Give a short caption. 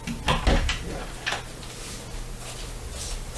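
A wooden interior door being opened.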